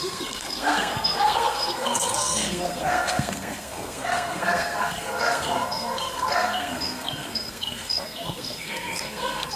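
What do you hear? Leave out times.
Voices of people talking across an open field.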